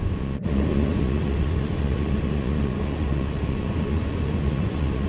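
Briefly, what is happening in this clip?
Car cabin road noise: a steady low rumble of tyres and engine while driving on wet pavement.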